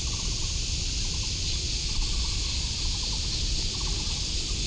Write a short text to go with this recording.
Near high-speed railroads, traffic sound, birds sound, Cicada cry, Dog sounds